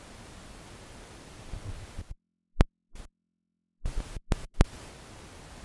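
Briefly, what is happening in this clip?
Steady hiss of recording noise.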